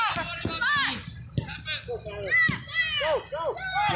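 Several high-pitched voices shouting short calls across a soccer pitch, with a few sharp knocks in between.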